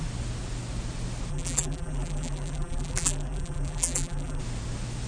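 Five sharp clicks of a computer's pointer button, two of them quick doubles, spaced a second or more apart, over a steady low electrical hum.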